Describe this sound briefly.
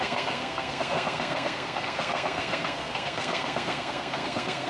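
Electric train passing.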